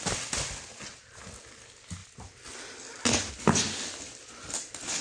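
Metallic foil gift wrap crinkling and rustling as a wrapped package is handled, with two sharp, louder crackles about three seconds in.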